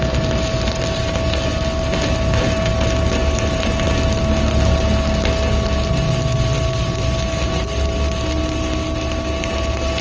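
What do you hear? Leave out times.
Stick-welding arc from a WeWeld ARC 220 inverter welder set to 155 A, burning a 4 mm E6013 rod. A few sharp clicks come first.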